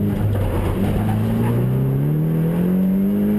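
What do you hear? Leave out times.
Drift car engine heard from inside its stripped, roll-caged cabin, revving hard through a drift lap.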